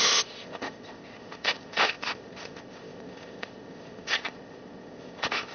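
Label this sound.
welder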